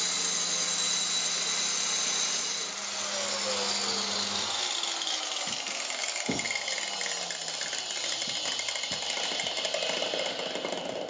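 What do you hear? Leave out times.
Angle grinder disc grinding down steel nuts that spin in a drill press chuck, turning them into a spacer collar.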